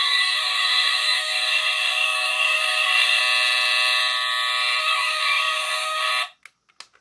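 Honeywell TC49A smoke detector's Kobishi CLB-23 mechanical squealer horn sounding its alarm, set off by candle smoke reaching the ionization sensor: one loud, steady, shrill tone that starts abruptly and cuts off suddenly about six and a half seconds in, followed by a few light clicks.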